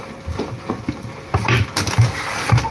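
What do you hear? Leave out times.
Kitchen utensils being handled on a countertop.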